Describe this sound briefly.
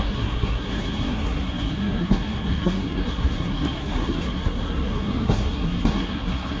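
National Express class 442 Bombardier Talent 2 electric multiple unit passing close by: a steady rumble of wheels on the track, with scattered sharp clicks as the wheels run over rail joints and points, and a faint steady high whine above it.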